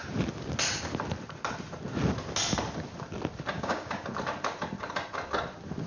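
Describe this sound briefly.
A black plastic screw cap being unscrewed from a plastic Oxuvar oxalic-acid bottle.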